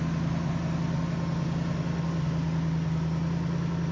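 Ford 289 small-block V8 engine running steadily, with a constant low tone and no change in speed.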